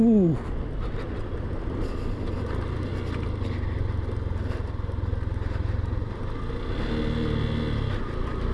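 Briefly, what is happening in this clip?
Motorcycle running along the road, its engine a steady low drone under rushing wind noise on the rider's microphone.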